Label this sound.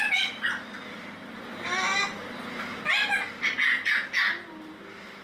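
macaw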